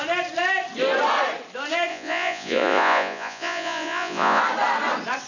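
A marching group of students chanting slogans in call and response: one voice shouts a line and the crowd shouts back in unison, about every two seconds.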